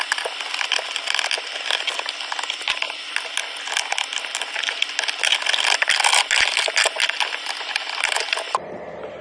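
Plastic and metal clicking, scraping and rattling as a four-gang wall socket outlet is pried out of its flush-mounted wall box with a screwdriver and handled. The noise is a dense run of sharp clicks and scrapes that cuts off suddenly about eight and a half seconds in.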